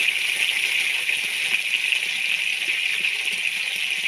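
Cubed potatoes frying in hot mustard oil in an aluminium kadai, a steady sizzle.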